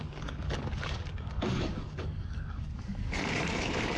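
Rummaging through dumpster contents: a few light knocks of cardboard snack boxes being handled, then from about three seconds in a loud rustle of plastic bags and bubble wrap being pushed aside.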